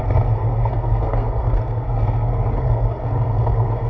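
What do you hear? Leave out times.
Steady wind and road rumble picked up by a handlebar-mounted GoPro Hero 4 on a bicycle rolling along a concrete path, with a few sharp clicks.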